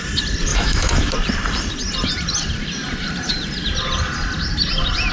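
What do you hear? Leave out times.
Small birds chirping and twittering steadily.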